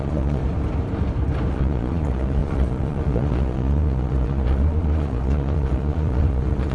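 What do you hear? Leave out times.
Semi-truck cab interior at a steady 90 km/h highway cruise: a continuous deep engine drone and road noise, with a steady mid-pitched hum, unchanging throughout.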